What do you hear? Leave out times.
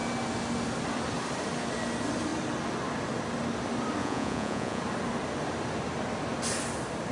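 Steady mechanical hum of a Shinkansen station platform, with a low drone throughout.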